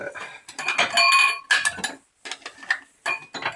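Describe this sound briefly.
Kitchen knife being fumbled out of a wooden knife block: an irregular clatter of clacks and clinks of metal against wood, some ringing briefly.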